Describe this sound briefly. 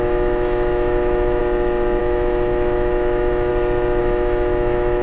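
A steady, unchanging hum with many overtones.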